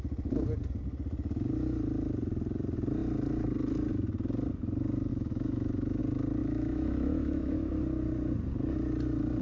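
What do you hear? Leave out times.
Dirt bike engine running while riding a trail, its revs rising and falling with the throttle.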